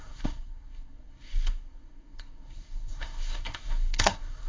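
A few separate keystrokes on a computer keyboard, spaced out, with the loudest key press about four seconds in.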